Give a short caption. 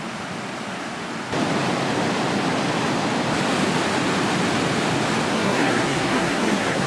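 Steady rushing and roaring of a rocky brook's cascades, white water tumbling over stones. The level steps up and down abruptly several times.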